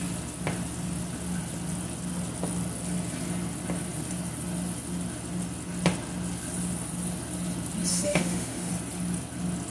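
Thick tomato-based omena fish stew sizzling softly in a frying pan as a silicone spatula stirs it, with a few light knocks of the spatula against the pan.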